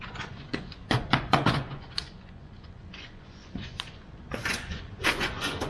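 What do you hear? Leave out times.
Plastic grille trim on a pickup's front end being handled and pried at, giving irregular clicks, taps and knocks.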